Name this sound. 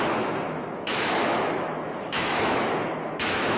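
handgun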